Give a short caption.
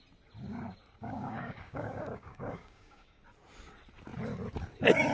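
Two dogs, a German Shepherd and a black dog, play-fighting.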